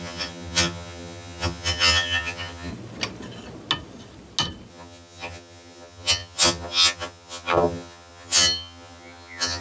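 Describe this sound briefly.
Sharp metal clicks and taps from the brass parts of an antique blowtorch being handled and fitted together.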